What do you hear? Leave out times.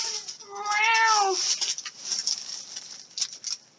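Domestic cat meowing.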